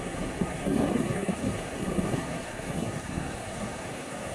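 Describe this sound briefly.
JCB 535-140 telehandler's diesel engine running at a steady idle.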